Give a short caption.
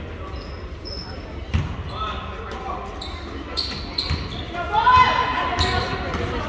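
Basketball game in a gymnasium: ball bouncing on the hardwood floor with sharp knocks, amid scattered spectators' voices and shouts echoing in the large hall.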